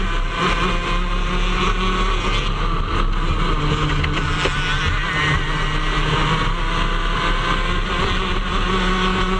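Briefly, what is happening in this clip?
Onboard sound of a shifter kart's 125cc two-stroke single-cylinder engine running hard at racing speed, its high-pitched note holding near the top of the revs. The pitch drops and climbs back a few times as the kart slows and accelerates again for corners.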